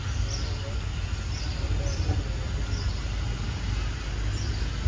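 Outdoor forest ambience: a steady low rumble under a soft hiss, with a short high chirp repeating every second or so and a couple of faint clicks near the end.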